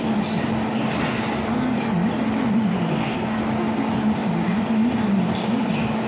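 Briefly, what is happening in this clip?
WAP-7 electric locomotive standing at a platform with its cooling blowers and auxiliary machinery running: a steady, loud hum with a lower tone that wavers up and down over it.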